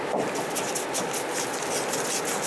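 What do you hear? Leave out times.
Phillips screwdriver turning the pull-strap screws into the liftgate's plastic trim: fine, rapid ticking and scraping as the screws turn, with a few sharper clicks and knocks from the tool and panel.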